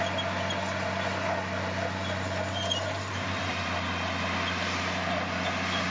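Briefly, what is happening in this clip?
Komatsu D60P bulldozer's diesel engine running steadily under load as the blade pushes a pile of soil, its note shifting slightly a few times.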